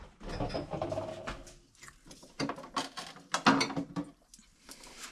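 Irregular knocks and clicks of objects being handled and moved around in a small room.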